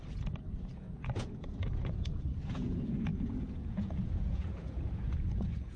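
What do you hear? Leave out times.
Wind buffeting the microphone on an open fishing boat.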